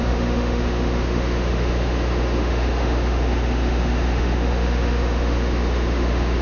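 Steady electrical hum with an even hiss over it, unchanging throughout: the background tone of the recording, with no other sound standing out.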